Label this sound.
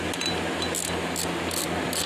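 ratchet wrench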